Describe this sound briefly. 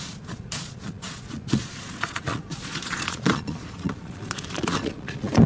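Hands squishing and kneading slime, giving rapid wet clicks and pops.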